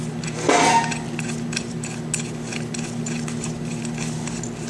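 Small metal clinks and ticks of a bolt being fitted by hand into a tractor carburetor body, with one sharp, ringing clink about a second in and scattered lighter clicks after it. A steady low hum runs underneath.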